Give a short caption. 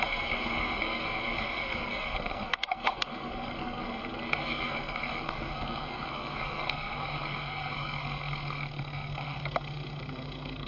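Steady wind rush and tyre noise on a bike-mounted camera riding a road bicycle, easing slightly as the bike slows.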